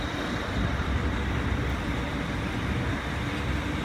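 A ferry's diesel engines running with a steady low rumble as it pulls in alongside the landing, with a faint steady high tone over the top.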